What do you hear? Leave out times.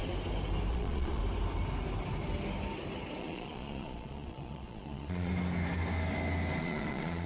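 Passenger multiple-unit trains at a station platform. First a train rumbles along the platform.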